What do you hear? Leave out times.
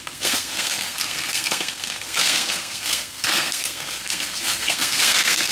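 Dry fallen leaves and dead sticks crunching, rustling and crackling as a person walks over them and handles dry branches.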